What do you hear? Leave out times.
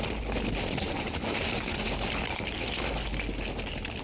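A vehicle driving over a rough gravel riverbed: a steady low rumble with constant rattling and crunching from the stones.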